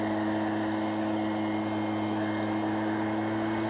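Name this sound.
leaf blower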